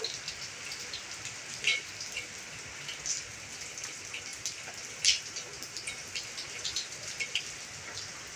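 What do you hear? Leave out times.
Light rain: a faint steady hiss with many drops ticking irregularly.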